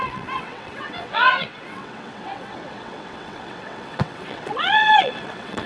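Players' voices calling out across a soccer pitch, with one loud, high-pitched shout about five seconds in. A single sharp knock is heard a little before it.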